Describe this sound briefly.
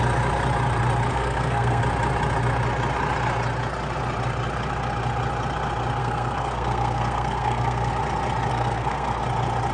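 Semi truck's turbocharged diesel engine idling steadily, heard up close in the open engine bay, with a steady whine over the low engine pulse.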